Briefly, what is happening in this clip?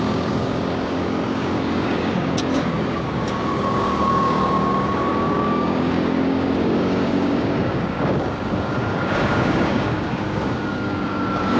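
Rental go-kart's motor running under racing throttle, its pitch rising and falling as the kart speeds up and slows.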